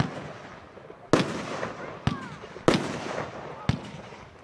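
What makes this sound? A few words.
fireworks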